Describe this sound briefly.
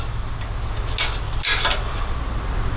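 Tape measure against the steel tube frame of a go-kart.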